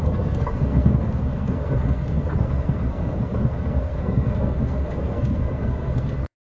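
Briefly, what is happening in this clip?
Passenger train rolling along the rails, heard from inside the carriage.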